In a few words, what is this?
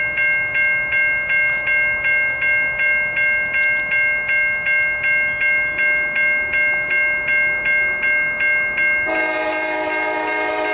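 train horn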